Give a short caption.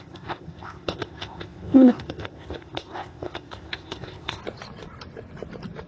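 Close-miked biting and chewing of broken baked-clay pot shards: an irregular run of sharp crunches and crackles throughout.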